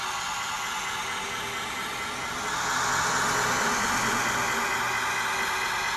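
Steady motor running noise of a 1:87-scale RC garbage truck driving, a hiss with a few steady tones over it; it grows louder and changes character about two and a half seconds in.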